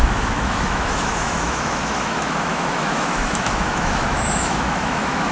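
Steady hiss of distant road traffic, with one short high bird chirp about three-quarters of the way through.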